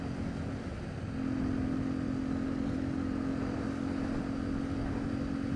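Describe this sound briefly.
Honda XR 250 Tornado's single-cylinder four-stroke engine running under way, heard from on the bike.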